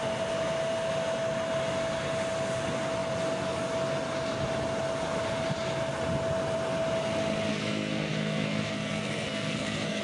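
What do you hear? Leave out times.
A taxiing Bombardier CRJ-700 regional jet, its turbofan engines running with a steady high whine.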